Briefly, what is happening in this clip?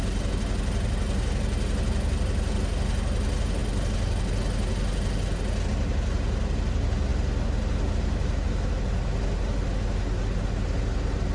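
Mini excavator's diesel engine running steadily, loud and close from inside the cab.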